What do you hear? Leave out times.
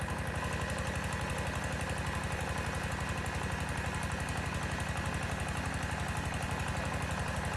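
Mobile rice huller running steadily under its engine, a fast even knocking beat with a steady whine from the milling machinery above it.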